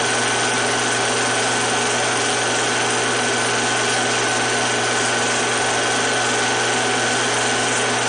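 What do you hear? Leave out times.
Film projector running: a loud, steady mechanical whirr with a constant high whine.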